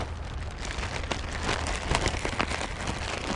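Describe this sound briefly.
Plastic wrapping crinkling and rustling as it is handled, with scattered sharp clicks.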